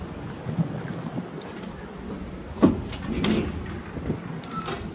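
Outdoor wind buffeting the camera microphone as a steady rumble, with a few small knocks and one sharp knock about two and a half seconds in.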